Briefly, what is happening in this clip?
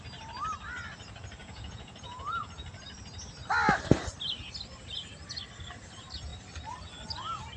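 Birds calling and chirping in the background. One bird repeats a short rising-and-falling call.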